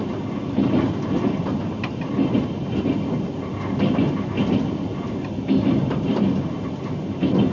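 Wheels of the Rossiya passenger train clicking over rail joints, heard from inside the carriage: a cluster of knocks about every one and a half seconds over a steady running rumble.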